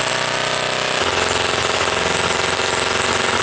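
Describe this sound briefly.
Microcosm M12 miniature gas engine running steadily, a fast continuous mechanical beat.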